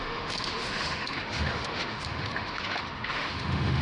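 Scattered light clicks and snaps of dry twigs and brush as a person moves about on the ground, over faint wind. A short low rumble of wind on the microphone near the end.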